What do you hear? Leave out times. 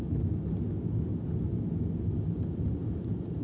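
Steady low rumble of a vehicle driving, the engine and road noise heard from inside the cabin, with a few sharp knocks and rattles.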